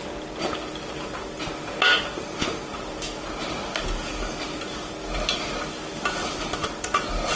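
Spatula scraping and tapping inside a stainless-steel Thermomix mixing bowl as the last of the dressing is scraped out: scattered light clicks and knocks, with one sharper knock about two seconds in.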